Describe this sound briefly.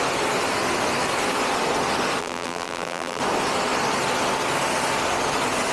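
Pressure washer spraying a steady jet of water onto a car door, rinsing off the pre-wash.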